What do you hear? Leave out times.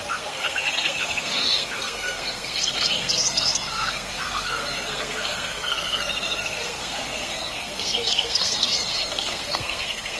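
Chorus of many wild birds calling: overlapping chirps, short trills and repeated descending calls, steady throughout.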